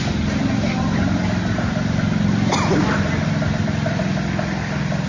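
A steady low motor hum, with one sharp click or snap about two and a half seconds in.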